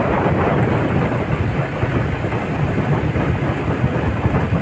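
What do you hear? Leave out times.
Steady rush of wind and engine noise from travelling along a road at riding speed.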